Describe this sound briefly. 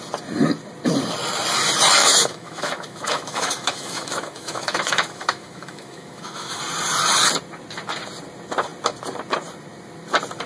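A CPM 3V steel kiridashi blade slicing through a sheet of paper.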